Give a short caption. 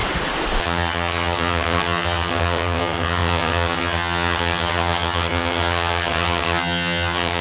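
Shallow, rocky mountain stream rushing steadily.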